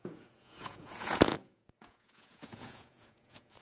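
Irregular rustling and scraping handling noises, loudest in a sharp scrape about one and a half seconds in, then smaller scattered rustles.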